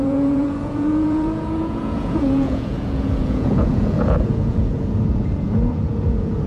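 Nissan GT-R's twin-turbo V6 at full throttle, heard from inside the cabin during a launch-control drag pass. The engine note climbs and drops at an upshift right at the start and again about two and a half seconds in. After that, wind and road noise grow loud under a steadier engine note.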